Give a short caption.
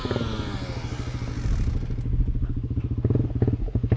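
Honda 400EX-based ATV engines, air-cooled four-stroke singles.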